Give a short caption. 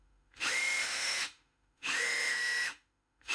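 Two Makita 18V cordless rivet tools, the DRV150 and DRV250, pulling rivets in a speed test.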